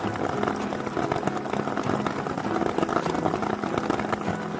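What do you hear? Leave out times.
Heavy rain pouring onto bare dirt ground, a dense steady patter of drops.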